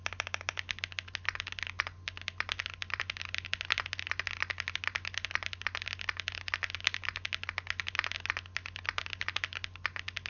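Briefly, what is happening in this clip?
Continuous fast typing on a Graystudio Space 80 Apollo mechanical keyboard fitted with lubed Holy Boba tactile switches, an FR4 plate and GMK keycaps. The keystrokes come in a dense, even run of clacks, with a couple of brief pauses.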